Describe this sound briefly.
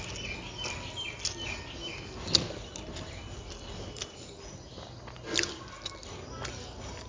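Close-up eating sounds: fingers mixing rice on a steel plate and chewing, heard as scattered soft clicks and taps.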